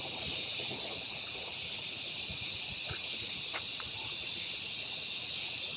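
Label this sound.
cicada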